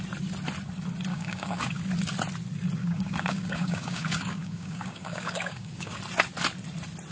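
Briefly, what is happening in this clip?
Wet mud squelching and sucking in irregular short clicks and slaps as hands dig and grope through thick mud, over a steady low hum.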